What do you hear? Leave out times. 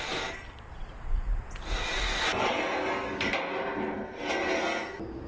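Rusty steel pipes being dragged over one another and set down on gravel, scraping and clanking in repeated bursts.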